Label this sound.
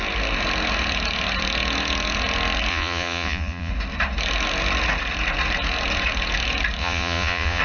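race car engine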